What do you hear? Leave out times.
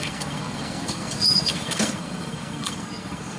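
Ride-on 1.5-inch scale model freight train rolling away along the track, its wheels clicking over the rail joints, with a steady low hum underneath.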